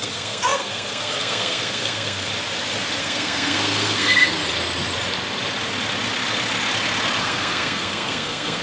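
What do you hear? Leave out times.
Star 266 fire engine's six-cylinder diesel running at low revs with the truck nearly stationary.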